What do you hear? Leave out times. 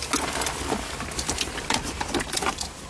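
Hard plastic console trim of a 2003-2007 Honda Accord clicking and rattling as it is handled and pried loose around the gear shifter, with many sharp clicks throughout.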